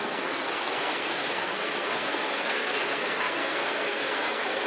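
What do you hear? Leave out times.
Freight cars of a long CSX freight train rolling past at steady speed: a steady rush of steel wheels on rail, with light clicks as the wheels cross the rail joints.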